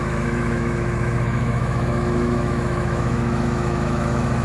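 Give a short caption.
John Deere L120 riding lawn mower's V-twin engine running at full throttle with the cutting blades engaged, mowing grass. The engine sound fades as the mower moves away and grows louder as it comes back.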